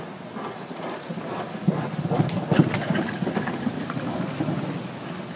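Hoofbeats of a ridden stallion moving fast over soft arena dirt, a quick run of dull thuds that grows loudest about halfway through and then fades.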